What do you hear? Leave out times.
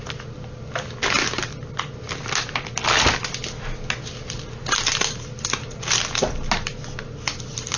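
Plastic candy wrappers crinkling and tearing in the hands in irregular bursts of crackles, as a Ricolino Mini Paleta Payaso bag and a lollipop's wrapper are opened.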